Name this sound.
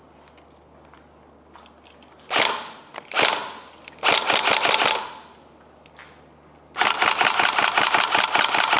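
airsoft gun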